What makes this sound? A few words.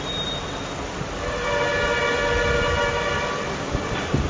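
sizzling pan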